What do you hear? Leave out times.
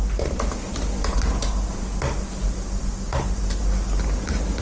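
Computer keyboard keys clicking in short, irregular runs of keystrokes, over a steady low hum.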